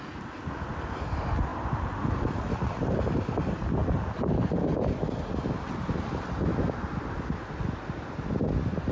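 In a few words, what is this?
wind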